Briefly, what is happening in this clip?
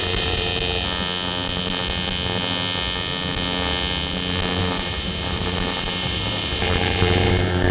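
AC TIG welding arc on aluminum, powered by an Eastwood TIG 200 LCD inverter welder, giving a steady electric buzz through a full weld bead.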